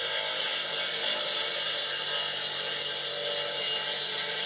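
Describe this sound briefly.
Solar-powered electric sawmill running and cutting through a wooden board, a steady loud motor hum with a hissing cut.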